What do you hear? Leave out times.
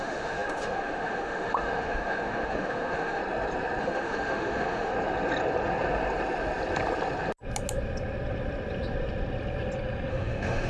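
Underwater pool ambience picked up by a submerged camera: a steady, muffled water rush with a constant hum under it and a few faint clicks.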